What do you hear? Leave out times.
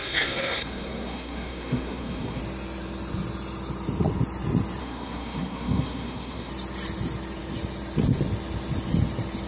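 Oxy-fuel cutting torch hissing steadily as it cuts steel.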